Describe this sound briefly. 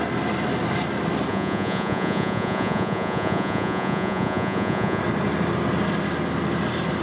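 John Deere 9750 STS combine harvester and a tractor towing a chaser bin running side by side while harvesting and unloading on the move: a loud, steady engine and machinery drone.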